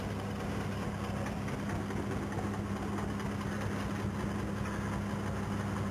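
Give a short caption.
Airless paint sprayer's pump unit running steadily under load as paint is sprayed, a constant loud machine drone with a deep, even hum.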